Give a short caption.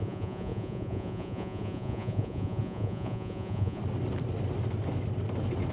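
Diesel locomotive running along the line, heard from its cab: a steady low engine drone under an even rushing noise of the wheels on the rails.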